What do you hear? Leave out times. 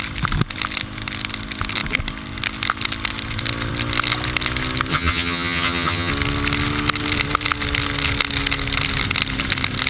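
Single-cylinder engine of a Yamaha Ténéré 250 motorcycle running steadily under a rushing noise over the microphone.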